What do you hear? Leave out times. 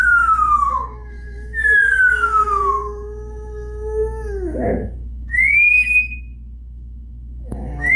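A boxer dog howling in long drawn-out notes while a parrot answers with loud whistles, the first three falling in pitch and the later ones rising.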